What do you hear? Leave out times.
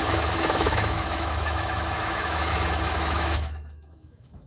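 Cordless reciprocating saw cutting through a steel exhaust pipe, running steadily.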